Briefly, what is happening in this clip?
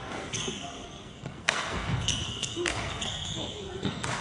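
Badminton hall ambience with echo: indistinct voices, frequent sharp hits and short high squeaks scattered throughout, from play and shoes on the wooden court.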